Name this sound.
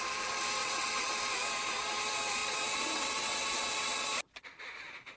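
cordless drill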